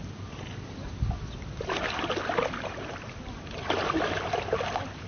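Water splashing and sloshing as a long pole is driven into the shallows to push a narrow wooden boat along, in two spells about two and four seconds in, with a low thump a little over a second in.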